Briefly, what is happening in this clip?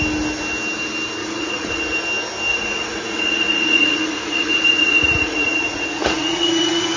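Dyson DC01 upright vacuum cleaner running on plush carpet with a steady motor whine.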